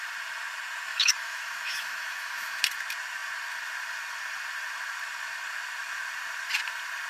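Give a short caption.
Steady hiss with a few short, sharp clicks and taps.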